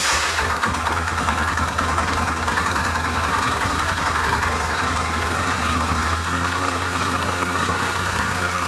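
Yamaha Kodiak 450 ATV's single-cylinder four-stroke engine idling steadily after a carburetor rebuild, running smoothly with the pilot air screw backed out half a turn.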